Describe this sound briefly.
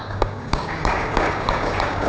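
Audience applauding.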